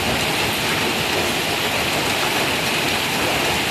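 Steady rain, an even hiss with faint scattered ticks.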